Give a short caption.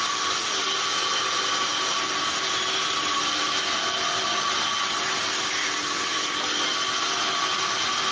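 Sawmill band saw running steadily, with a constant hum and whine, while timber is sawn into planks.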